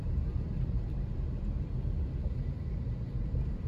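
Steady low rumble of a moving vehicle: engine and road noise with no distinct events.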